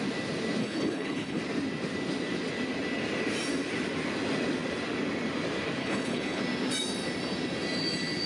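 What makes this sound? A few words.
freight train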